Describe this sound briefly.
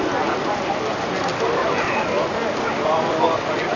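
Many overlapping voices chattering and calling out, with no single clear talker, over a steady rush of water noise from a pack of swimmers splashing.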